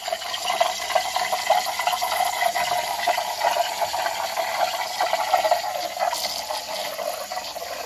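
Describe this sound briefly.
A few clicks as the espresso machine's selector knob is turned.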